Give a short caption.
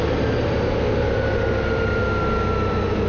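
CF Moto 850XC ATV's V-twin engine running under way, its pitch rising and falling as the throttle and speed change.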